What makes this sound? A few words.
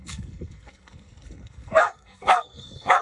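dog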